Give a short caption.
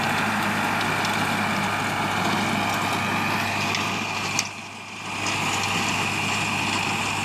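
Tractor diesel engine running steadily under load, driving a rear-mounted rotavator that churns soil and crop stalks, with a steady whine over the engine note.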